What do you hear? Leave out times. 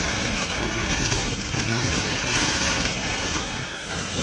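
Wind rushing hard over the microphone, with the zipline trolley running along the steel cable at speed.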